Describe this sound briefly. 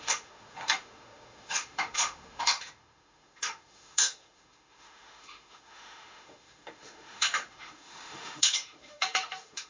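Black aluminium gantry plate on plastic V-wheels slid back and forth along an aluminium extrusion, giving irregular metallic clicks and knocks. The wheels have just been snugged up on their eccentric nuts, and the plate is being run to check that they turn freely and are not too tight.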